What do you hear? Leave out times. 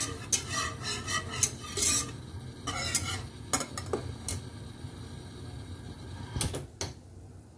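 Wire whisk beating thin, frothy liquid in a nonstick saucepan, its wires rattling and scraping against the pan.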